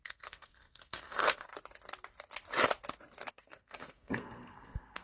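Cellophane wrapper of a trading card pack crinkling and tearing as it is opened, in a run of sharp, irregular crackles.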